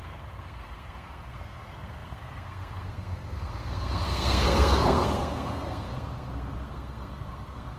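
A vehicle passing by, swelling to a peak about five seconds in and fading away, over a steady low background rumble.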